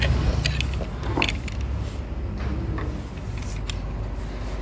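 Paintbrush strokes on a painted metal chest lid: soft, irregular scratchy brushing with small clicks, over a steady low rumble.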